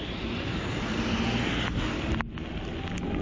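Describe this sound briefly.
Wind and road noise of a Super73 RX electric bike riding through rain, rushing over the camera microphone.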